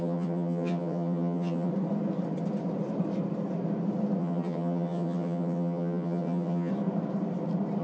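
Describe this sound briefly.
Steady low hum of an Airbus A320's engines at taxi idle, heard from inside the passenger cabin.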